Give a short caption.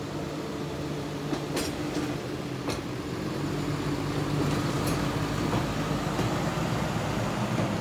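Hi-rail trucks running on the rails.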